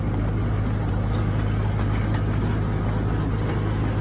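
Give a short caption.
Heavy diesel engine of earthmoving machinery running steadily at a constant, low hum.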